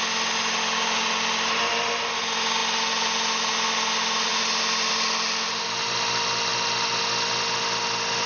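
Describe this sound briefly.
Work Sharp belt sharpener with its Ken Onion Edition blade grinding attachment running, its abrasive belt grinding the profile of a tool-steel knife blank.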